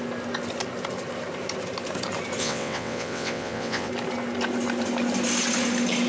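Standard poodle puppies' paws and claws pattering and clicking on a tiled floor, many light irregular clicks, over a steady low hum. A brief rustling hiss comes about five and a half seconds in.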